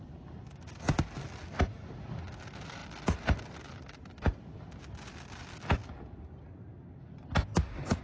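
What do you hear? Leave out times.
Aerial firework shells bursting in a professional display.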